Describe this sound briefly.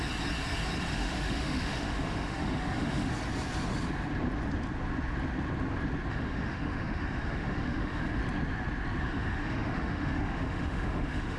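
Steady rush of wind and road noise while riding a road bike in a race, loud and low, with a thinner high hiss coming and going several times.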